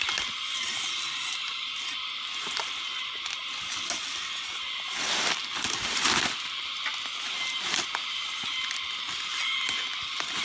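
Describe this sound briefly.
A plant stem being cut with a knife and its outer layers torn and peeled away toward the tender white core: scattered sharp cracks and knocks.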